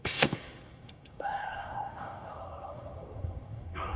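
A single sharp crack from a .357 shot fired from an FX Impact M3 PCP air rifle, heard at the target end. It is followed by a long, high pitched call whose pitch falls near its end, and a second such call begins near the end.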